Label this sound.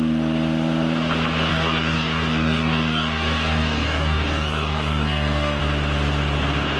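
car engine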